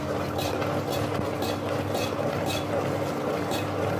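A metal spoon stirring thickening custard milk in a stainless steel saucepan, scraping round the pan in repeated strokes of one to two a second, with one sharper clink about one and a half seconds in. A steady hum runs underneath.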